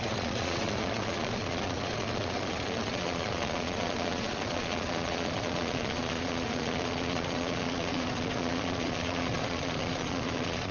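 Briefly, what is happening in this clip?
Car engine idling steadily.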